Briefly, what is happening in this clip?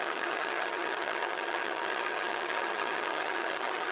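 Double-decker bus engine and drivetrain heard from inside the bus while it runs at a steady speed. The running noise stays even throughout, with a constant whine over it.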